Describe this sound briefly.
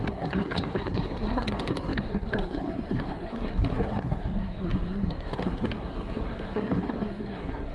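Mountain bike descending a rocky trail: tyres crunching over gravel and stones with many short rattling clicks.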